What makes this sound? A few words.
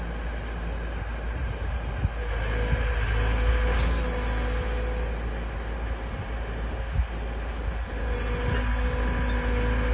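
excavator engine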